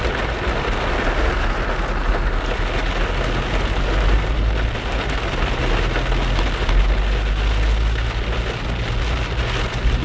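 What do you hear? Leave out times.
Heavy rain on a moving car's roof and windscreen and tyres on the flooded road, heard from inside the car over a steady low engine and road rumble.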